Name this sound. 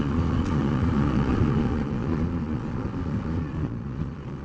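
diesel locomotive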